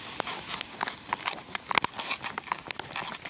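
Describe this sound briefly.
Rustling and crackling from a hand-held phone being handled while walking, with many irregular sharp clicks.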